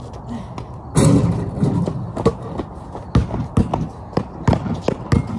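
A basketball shot hits the hoop with a short clatter about a second in. From about halfway, a basketball is dribbled on a concrete driveway, its sharp bounces coming roughly three a second.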